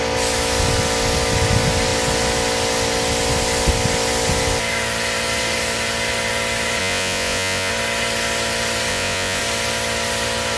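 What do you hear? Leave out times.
Gravity-feed paint spray gun on a compressed-air hose spraying paint, a steady hiss.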